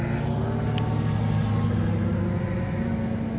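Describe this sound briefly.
Motorcycle engines passing on a winding road, the engine note falling and rising repeatedly as the bikes slow for and accelerate out of hairpin bends.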